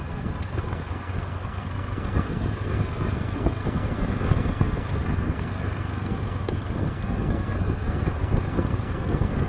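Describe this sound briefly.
Yamaha Serow dual-sport motorcycle's single-cylinder four-stroke engine running steadily under way.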